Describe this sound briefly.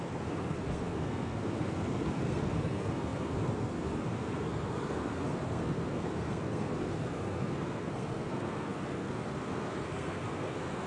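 Heavy Atlantic surf breaking on a beach and around offshore rocks: a steady rush of waves that swells and eases only slightly.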